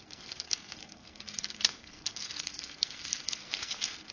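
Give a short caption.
3D-printed plastic Hoberman sphere pieces being handled and pushed together: a steady run of small clicks and rattles.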